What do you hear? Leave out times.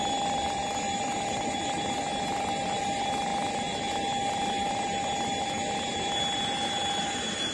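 Jet aircraft turbine running: a steady rushing noise with a constant high whine.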